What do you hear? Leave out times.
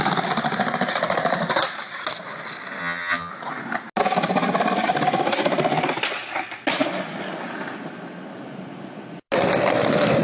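Skateboard wheels rolling on concrete and asphalt, with sharp clacks as the board strikes the ground on tricks and landings, in several short clips that start and stop abruptly.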